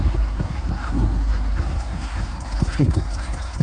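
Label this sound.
dog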